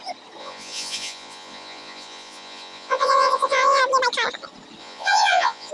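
A child's high-pitched voice in drawn-out, wavering calls about three seconds in and once more, briefly, near the end. Before that, about a second in, there is a short rustle.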